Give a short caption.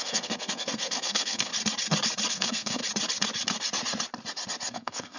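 Sandpaper rubbed by hand on plywood in quick back-and-forth strokes, sanding off peeled tape adhesive.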